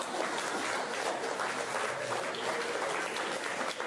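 Audience applauding, many hands clapping at once, steady throughout.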